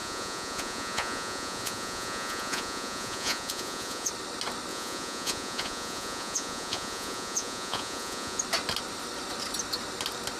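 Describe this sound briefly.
Soldering iron reflowing dry solder joints on an amplifier circuit board: scattered sharp ticks and crackles as the solder and flux melt.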